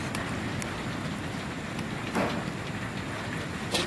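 Steady rain falling, with a short knock about two and a half seconds in and a sharp click near the end.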